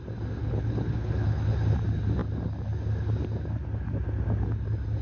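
Multi Purpose Attack Craft's engines running steadily as the boat pulls away under way, a low hum, with wind buffeting the microphone.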